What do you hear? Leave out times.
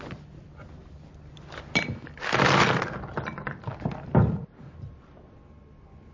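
A cloth bag of treasure slammed down on a wooden table.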